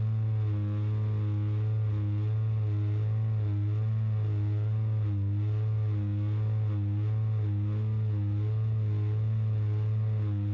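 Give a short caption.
A model aircraft's single-cylinder 30cc two-stroke petrol engine running steadily at high throttle in flight, heard close up from on board.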